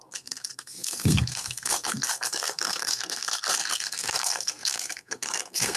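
Gold metallic foil wrapper of a trading-card pack being torn open and crinkled by hand, a continuous crackling rustle.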